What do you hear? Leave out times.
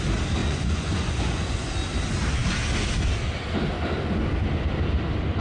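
Electric commuter trains running on the tracks.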